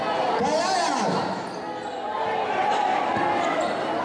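Crowd of spectators at a basketball game chattering and shouting, with a louder shout about a second in, and a basketball bouncing on the court.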